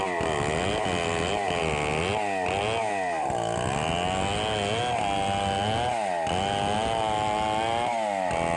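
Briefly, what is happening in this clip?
Stihl 070 two-stroke chainsaw running hard while ripping a log lengthwise into boards.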